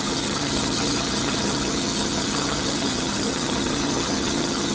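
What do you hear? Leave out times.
Gasoline engine of a Norwood LM29 portable bandsaw mill running.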